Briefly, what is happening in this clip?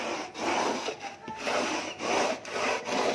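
A vacuum cleaner attachment scraping in repeated back-and-forth strokes along a sliding-window track, working loose dust stuck in the track.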